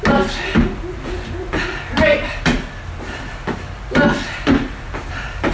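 A woman's voice in short, breathless bursts, paired and about every two seconds, in time with weighted step-ups on an aerobic step. A few light knocks from her feet on the step are heard between them.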